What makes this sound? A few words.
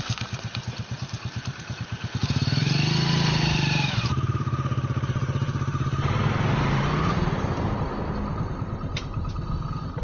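motorcycle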